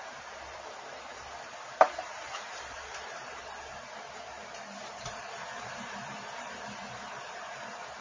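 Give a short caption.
Steady faint room hiss with a few sharp clicks, three of them clearly loudest, as small nail-stamping tools (metal stamping plate, stamper, polish bottle) are handled and set down on a table.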